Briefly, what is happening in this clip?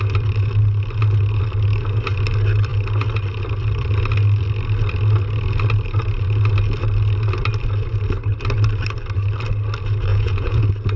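Mountain bike being ridden over a dirt trail: a steady low wind rumble on the bike-mounted camera, with constant small rattles and crunches from the tyre and bike over the rough ground.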